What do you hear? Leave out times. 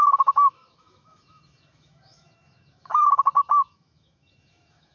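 Zebra dove (perkutut) cooing.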